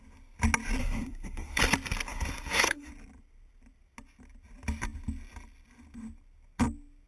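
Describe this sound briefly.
Handling noise from a GoPro camera on a handheld pole.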